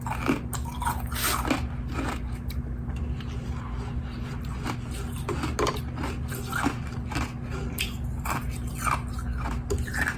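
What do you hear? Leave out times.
Close-up chewing and crunching of frozen popsicle ice: irregular crackles and snaps of ice breaking between the teeth, over a faint steady low hum.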